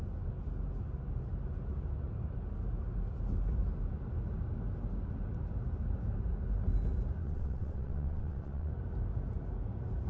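Steady low rumble of a car driving along, heard from inside the cabin: road and tyre noise with the engine underneath.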